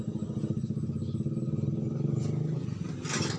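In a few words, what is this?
engine hum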